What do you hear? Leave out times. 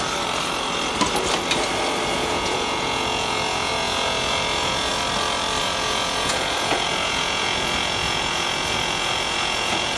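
Vacuum coffee powder packing line running: a steady mechanical whir with several constant tones, broken by scattered sharp clicks from the working mechanisms.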